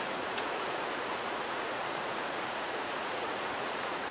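Rushing creek white water, a steady, even rush. Near the end it drops abruptly to a quieter background.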